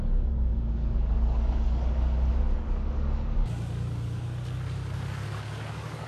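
A Jeep Gladiator EcoDiesel's 3.0-litre V6 turbodiesel, heard first from inside the cab as a steady low drone while the truck drives the trail. About three and a half seconds in, the sound switches to the outside of the truck: tyres splashing and churning through a muddy puddle over the hum of the diesel.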